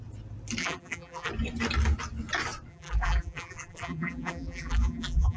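Eating sounds close to the microphone: irregular clicks and taps of wooden chopsticks against plastic takeout trays as food is picked up, with chewing and a few dull thumps on the table.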